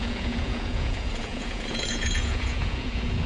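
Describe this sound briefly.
Trek Roscoe 8 hardtail mountain bike riding over a rough dirt trail: a steady rumble and rattle of tyres and frame, with wind buffeting the helmet-camera microphone.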